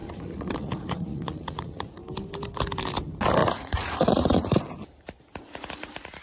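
Dry twigs and leaf litter crackling and rustling: a run of small sharp clicks, with a louder rustling crackle about three seconds in that lasts over a second.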